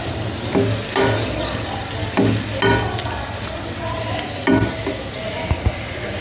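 Wooden spatula stirring a thick cabbage and tomato gravy in a pan over a low simmering sizzle, with about five sharp scrapes and knocks against the pan.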